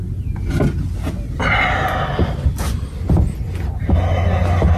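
Handling and movement noise inside a small boat cabin: a few light knocks and a soft rush of breath-like noise over a low steady hum.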